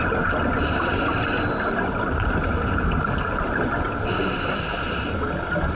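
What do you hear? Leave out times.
Scuba regulator breathing heard underwater through a GoPro's waterproof housing.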